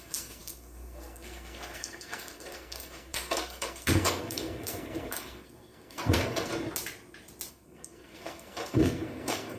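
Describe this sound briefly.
Cooking utensils and pans knocking and clattering at a gas stove: a handful of sharp separate clanks.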